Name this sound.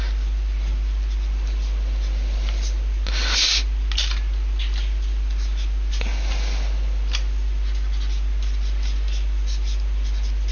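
room tone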